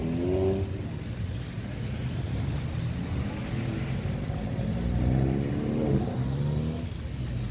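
Cars, among them classic Minis, pulling away past one after another at low speed. Their engines rise in pitch as they accelerate, twice: just after the start and again around four and a half to five and a half seconds in.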